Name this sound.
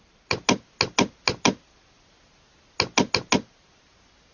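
computer mouse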